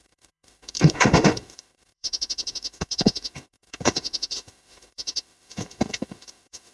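A pen scratches on paper over a clipboard, with a clatter of knocks about half a second in, and small birds chirp in the background.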